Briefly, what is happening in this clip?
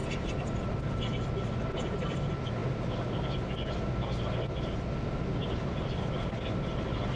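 Keihan 8000 series electric train running, heard from the front car.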